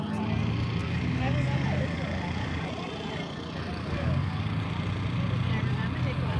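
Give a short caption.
Several cars' engines running at low speed on a grass field, a steady low hum that swells and eases, with voices chattering underneath.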